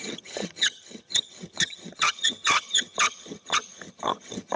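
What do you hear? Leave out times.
Bow drill: a willow spindle driven by a sawing bow grinds and squeaks in the hearth board.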